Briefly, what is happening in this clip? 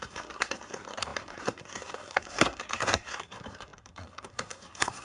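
An action figure's packaging being opened by hand: the clear plastic blister shell is worked out of its cardboard window box, with irregular plastic crackles, clicks and rustling.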